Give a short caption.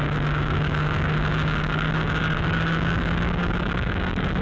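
Motorcycle engine running under way, picked up by a camera mounted on the frame right next to the engine block, so it is loud and harsh.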